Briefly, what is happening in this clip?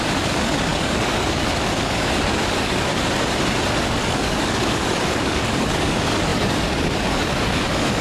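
Water pouring over the spillway of the Jatiluhur Dam and falling into the spillway basin: a steady, unbroken rush of falling water that stays even throughout.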